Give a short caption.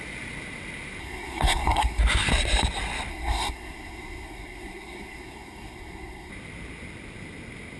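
Fast river water rushing past a boat-mounted camera just above the waterline.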